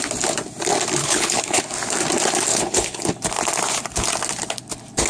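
Plastic food bags (oat, pasta and bean packages) crinkling and rustling as they are handled and shifted, a dense irregular run of crackles with a few louder crinkles.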